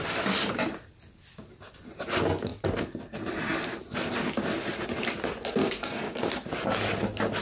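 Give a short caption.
Cardboard shipping box being opened by hand: irregular rustling, scraping and crinkling of cardboard and packing tape.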